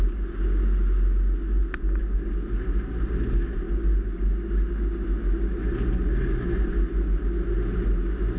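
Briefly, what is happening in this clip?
Four-wheel-drive vehicle driving along a sandy beach, heard from a camera mounted outside it: a loud, steady rumble of engine and tyres with wind buffeting the microphone.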